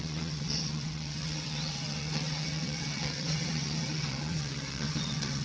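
A motor running steadily, giving a continuous low hum, with a few faint high chirps over it.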